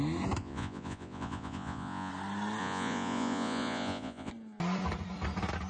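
Turbocharged Honda F20B four-cylinder engine in a mid-engine CRX revving up, then a rapid string of sharp pops, then a steady high engine note that rises and falls slightly. Near five seconds it cuts abruptly to another steady engine drone.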